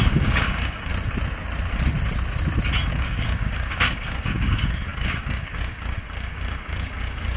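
Tractor diesel engine running under load as it pulls a tine cultivator through stony ground: a steady low rumble with a regular ticking clatter over it. The sound cuts out for a moment near the end.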